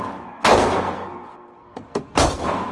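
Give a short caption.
Kimber 1911-style pistol firing a long string of shots, about eighteen at uneven intervals, sometimes two in quick succession, each crack ringing on in the reverberant indoor range.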